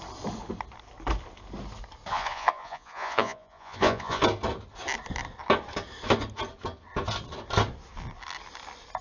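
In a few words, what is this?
angle grinder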